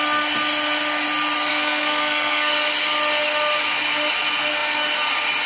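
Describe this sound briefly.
Two 4.5 kW water-cooled CNC router spindles running with a steady whine while their bits carve 3D relief panels into a wood board, with the noise of the cutting underneath.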